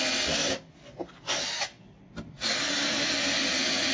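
A 12V cordless drill driver bores into wood under load. It runs steadily for about the first second and stops. It gives a few short bursts, then runs steadily again from a little under three seconds in.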